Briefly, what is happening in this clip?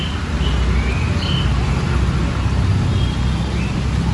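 Outdoor background: a steady low rumble with birds chirping over it.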